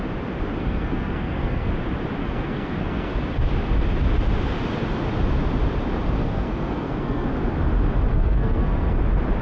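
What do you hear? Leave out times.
Ocean surf breaking and washing in a steady rush, with wind buffeting the microphone.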